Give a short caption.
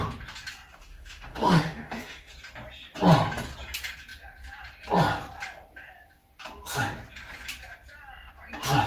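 A man grunting with effort on each rep of weighted dips, bodyweight plus 30 kg.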